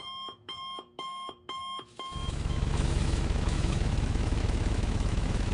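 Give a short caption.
Stick (electrode) arc welding on a joint of a tubular steel chair frame, building up a bigger weld bead to strengthen the broken joint. The arc gives a steady crackling buzz that stops and restarts several times. Before the welding starts, a run of about eight short two-tone beeps.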